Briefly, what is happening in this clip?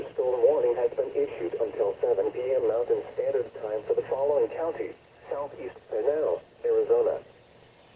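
A Midland weather alert radio's small speaker plays the NOAA Weather Radio broadcast voice reading out a severe thunderstorm warning. It comes in phrases broken by short pauses, and the sound is thin and narrow.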